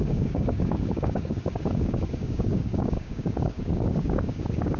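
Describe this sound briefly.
Wind buffeting the camera microphone.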